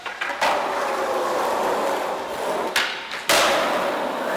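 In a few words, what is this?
skateboard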